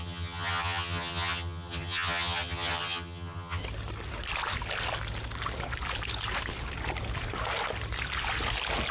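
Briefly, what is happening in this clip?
Feet wading and stepping through shallow muddy water, with irregular splashes and sloshes throughout, along with hands digging in the wet mud.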